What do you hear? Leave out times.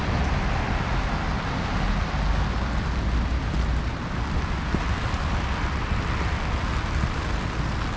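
Steady rain falling, an even hiss of drops, with a low steady rumble underneath.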